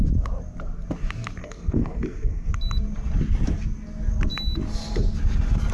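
Low rumble of wind on the microphone with scattered light clicks and knocks of fishing gear being handled in a small aluminium dinghy, and three faint short high beeps.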